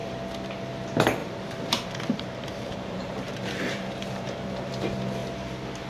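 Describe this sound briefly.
Scattered clicks and knocks of hard metal and plastic parts being handled on a workbench, over a steady electrical hum.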